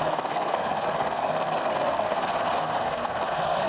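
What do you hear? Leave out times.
U.S. Coast Guard MH-60 Jayhawk helicopter running on the ground with its main and tail rotors turning, its engines and rotors making a loud, steady noise.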